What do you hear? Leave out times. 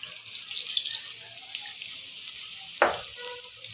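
Batata vadas coated in gram-flour batter deep-frying in hot oil in a kadhai: a steady crackling sizzle.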